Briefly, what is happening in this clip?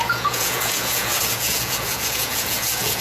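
Scratchy rubbing and rustling as a child handles something with his hands, with many light scattered scratches and clicks.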